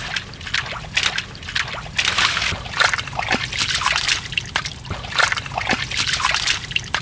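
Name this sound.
water splashing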